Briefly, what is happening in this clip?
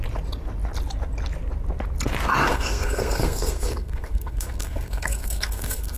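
Close-up chewing and biting of chicken leg meat, wet and irregular.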